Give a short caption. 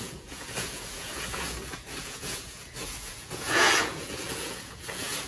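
A black plastic garbage bag full of clothes rustling and crinkling as it is pulled and handled.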